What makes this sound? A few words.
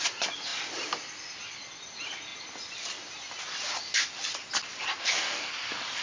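epoxy spreader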